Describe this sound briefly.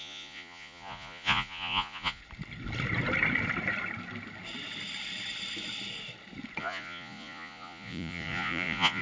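Scuba regulator breathing underwater.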